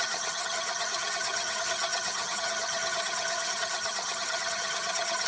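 Euler's Disk, a heavy chrome-plated steel disc, spinning and rolling its rim around its concave mirror base: a steady, fast-fluttering metallic whir.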